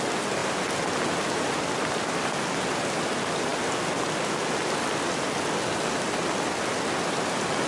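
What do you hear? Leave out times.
Steady rainfall: an even, unbroken hiss of rain with no pauses or other sounds.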